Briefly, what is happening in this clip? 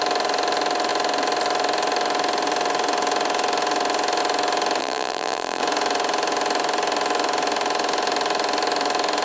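8mm film projector running: a steady mechanical whir with a constant hum.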